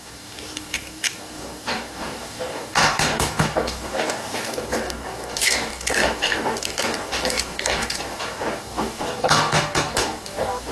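Kitchen clatter: dishes and utensils knocking and clinking on a counter, in irregular clusters. There is a run of sharp knocks about three seconds in, a few more just before six seconds, and another busy run near the end.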